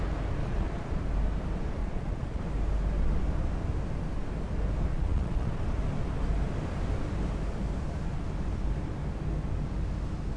church, migojnice, slovenija - arched atrium
night sonic scape, full moon, strong wind all around, from within the atrium
Griže, Slovenia, 15 February 2014, 23:16